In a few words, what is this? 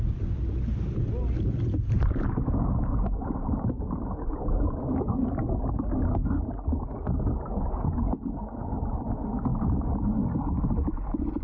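river water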